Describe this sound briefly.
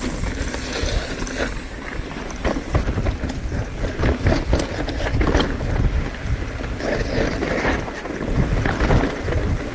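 Mountain bike descending a dry dirt trail at speed: wind buffets the microphone while the tyres crunch over dirt and rocks and the bike rattles and knocks over bumps.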